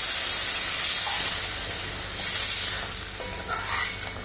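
Hot masala sizzling in a kadhai just after a glass of water is poured in, the sizzle dying down over the first few seconds, while a metal spoon stirs the watery mixture.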